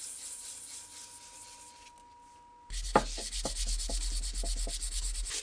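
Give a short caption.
Sandpaper rubbed by hand along a stripped wooden rifle stock in long, steady rasping passes, with pauses and a few light knocks between them.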